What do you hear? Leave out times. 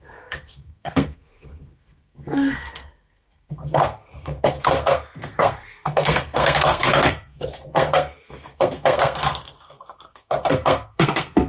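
Plastic sport-stacking cups clattering as they are rapidly stacked up and down on a stacking mat.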